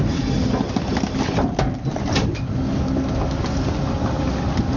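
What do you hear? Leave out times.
McNeilus rear-loader packer on an Autocar truck running its hydraulic compaction cycle. There is a steady drone from the truck's engine and hydraulic pump, and metal clanks and scrapes as the sweep panel and packer blade sweep the hopper and push the garbage into the body.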